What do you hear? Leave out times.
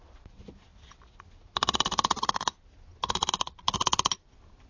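Metal parts of a greasy CV joint being handled and pulled apart.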